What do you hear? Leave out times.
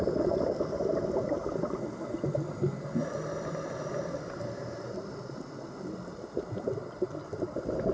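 Scuba diver breathing through a regulator underwater.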